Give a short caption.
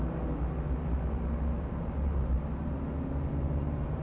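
Aston Martin Vantage engine running at low revs as the car rolls slowly, heard from inside the cabin, its note shifting slightly in pitch with a steady road and cabin noise over it.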